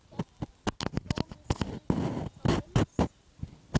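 Irregular sharp clicks and knocks, roughly three a second, with a brief rustling burst about two seconds in.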